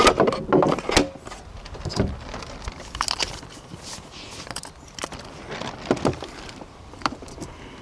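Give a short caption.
Hand assembly of a metal and plastic mount: parts rattling, scraping and clicking together.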